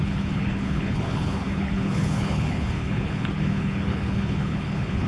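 Steady low machine hum with a constant drone over even background noise, and a brief faint hiss about two seconds in.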